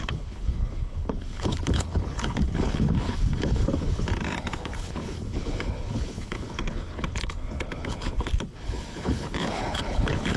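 Scattered knocks, clicks and creaks of a just-landed largemouth bass being handled and unhooked on a plastic fishing kayak, over a low rumble.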